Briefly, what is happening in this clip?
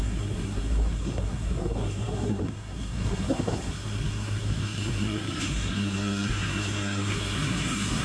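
Exmark zero-turn riding mower's engine running close by.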